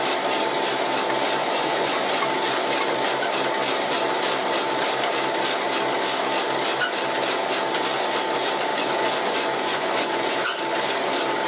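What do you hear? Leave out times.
Homemade sawdust pellet mill running steadily, pressing moistened sawdust into pellets. It makes a constant high hum with a fast, even mechanical chatter.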